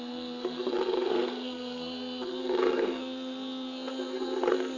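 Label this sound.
humming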